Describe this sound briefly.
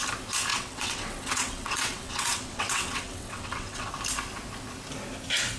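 Hand assembly of a 3D-printed RC car chassis: irregular light clicks, taps and clatter as plastic parts and small metal hardware are handled, fitted and screwed together with a hex driver.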